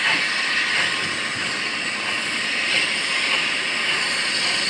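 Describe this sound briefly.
Steam locomotive, the L&YR Class 27 0-6-0 No. 52322, hissing steadily as steam escapes.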